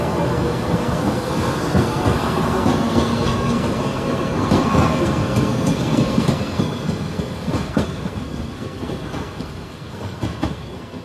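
JR 415 series 100 electric multiple unit pulling out of the station, its wheels clacking irregularly over rail joints. The running sound fades away over the last few seconds as the train recedes.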